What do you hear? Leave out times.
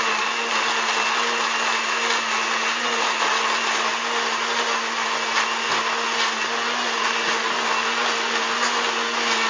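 Countertop blender switched on, its motor running steadily as it crushes ice cubes and frozen strawberries in a yogurt and apricot-juice smoothie.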